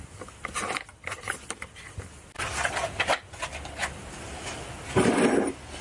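Plastic screw cap being twisted off a plastic chemical bottle, with small clicks, scrapes and knocks of plastic handled on a wooden bench. A short rushing noise near the end.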